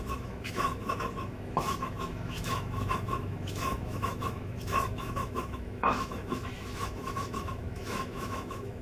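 A stone batta rubbed back and forth over a flat stone sil (sil-batta), grinding salt with green chillies and garlic into a paste. It makes a run of gritty scraping strokes, with one sharp stone knock, the loudest sound, about five and a half seconds in.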